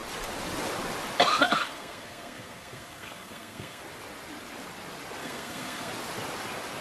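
Steady wash of shallow sea water with some wind, broken by a brief loud burst about one and a half seconds in.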